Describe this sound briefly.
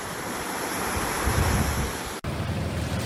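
Sea waves washing onto a beach, with wind gusting on the microphone in the first part.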